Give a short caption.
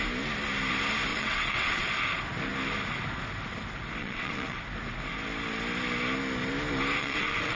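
Off-road motorcycle engine revving, its pitch rising and falling in several spells as the rider opens and closes the throttle on a dirt track, picked up by a helmet-mounted camera.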